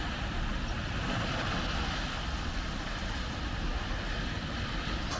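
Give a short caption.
Small ocean waves breaking on a sandy beach and washing up the shore.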